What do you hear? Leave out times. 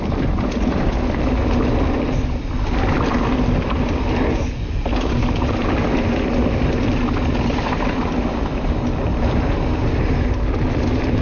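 Wind buffeting the microphone over the rumble of a mountain bike riding a dirt trail, with a steady hum running through it and a few brief drops in the noise.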